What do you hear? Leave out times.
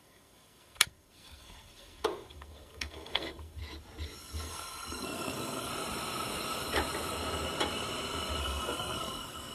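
Pots, spoons and tin cans clinking and knocking in a boat's galley, a sharp knock or two at a time with pauses between.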